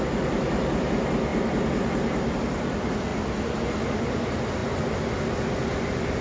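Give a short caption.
Steady, loud drone of a container ship's engine-room machinery running, a continuous hum under a dense wash of mechanical noise.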